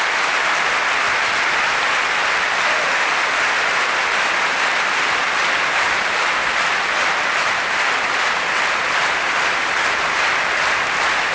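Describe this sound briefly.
Concert audience applauding.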